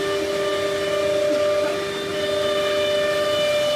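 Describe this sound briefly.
Spindle of a Philicam F2-9 CNC nesting router cutting a laminated wood panel, a steady whine of several tones over a rushing noise.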